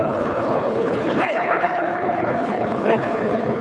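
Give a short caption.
Voices of spectators and corners shouting and talking over one another in a reverberant hall.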